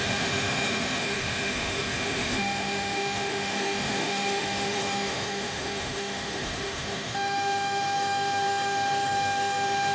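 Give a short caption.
CNC router spindle running and cutting through MDF: a steady whine with a high cutting hiss, over the steady run of the Ridgid 16-gallon shop vacuum holding the part down.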